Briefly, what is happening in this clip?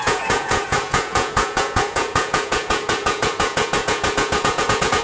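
Dhol-tasha ensemble.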